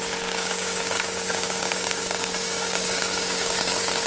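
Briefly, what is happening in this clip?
Telwin plasma cutter with built-in compressor, fitted with a replacement Trafimet S45-style torch, cutting sheet metal.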